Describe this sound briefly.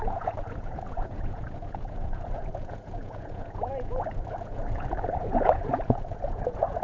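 Sea water lapping and gurgling around a camera held right at the surface, with irregular bubbly splashes as small waves wash over it.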